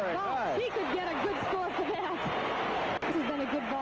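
A voice speaking over steady background noise, likely an untranscribed commentator. About three seconds in there is a brief dropout with a sharp click.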